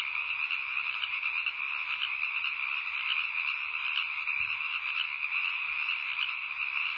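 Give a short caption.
Night ambience of a dense, unbroken chorus of frogs calling, a steady high trilling with no pauses.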